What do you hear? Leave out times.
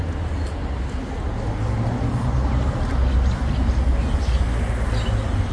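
Outdoor street ambience: a steady low rumble with faint, scattered high chirps.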